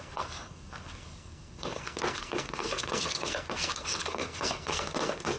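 Slime being stirred with a pencil in a plastic tub as the boric acid activator makes it set: rapid sticky clicks and pops with the pencil knocking the tub, picking up about one and a half seconds in and running on quickly and unevenly.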